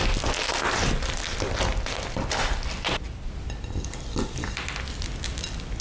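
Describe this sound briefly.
Hands squishing, stretching and mixing clear slime loaded with foam beads and floam: sticky crackling and crinkling with irregular flurries of small clicks and pops, louder in bursts and quieter in between.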